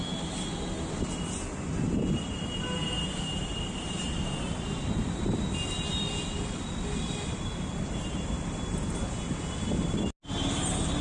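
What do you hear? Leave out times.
Steady low rumbling outdoor noise, with faint high whistling tones now and then.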